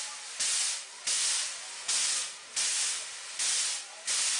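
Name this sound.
steam locomotive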